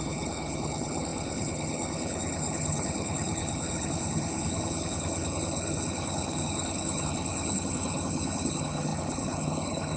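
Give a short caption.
Front-loading washing machine in its final spin.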